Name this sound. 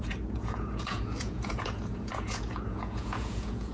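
RC motor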